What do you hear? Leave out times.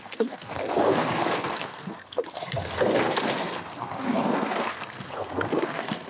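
A northern pike splashes back into the water as it is released beside the kayak.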